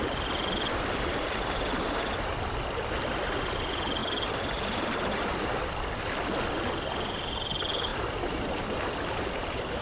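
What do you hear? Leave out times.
Stream ambience.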